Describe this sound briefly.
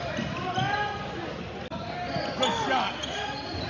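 A basketball game on a hardwood court: a ball bouncing, sneakers squeaking and voices calling out across the gym.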